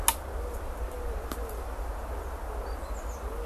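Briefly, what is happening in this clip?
Outdoor field recording: a steady low rumble.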